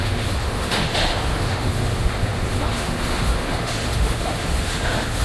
Longquan St., Da'an Dist. - walking in the Street
walking in the Street, Various shops
2 July, ~20:00